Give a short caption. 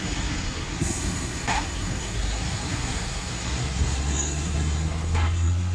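Diesel city bus pulling away through an intersection, its engine running over street traffic noise.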